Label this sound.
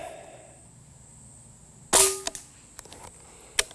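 air rifle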